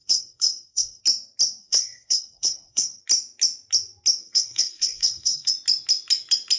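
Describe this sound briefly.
Lovebird ngekek: one long, unbroken chattering trill of rapid, high-pitched repeated notes.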